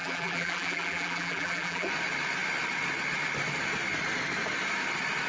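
Bosch MCM 3200W food processor's 800-watt motor running steadily as a potato is pressed down the feed tube onto the cutting disc and cut into thick strips.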